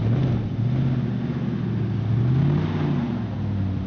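Ram pickup truck's engine pulling at low speed as the truck crawls up a rocky bank, the revs climbing about two seconds in and falling back a second later.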